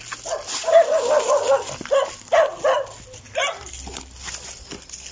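A dog barking repeatedly, with a longer wavering whine about a second in.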